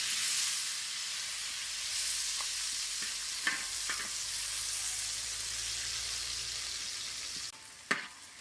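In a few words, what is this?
frying food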